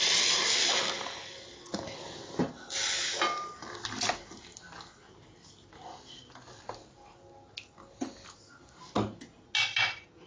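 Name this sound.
pouring beans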